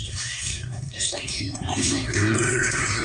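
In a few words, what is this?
cow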